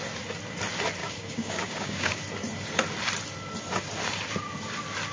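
A hand kneading and squeezing grated coconut mixed with spice paste in an enamel bowl: irregular soft rustling and scraping strokes, over a steady low background hum.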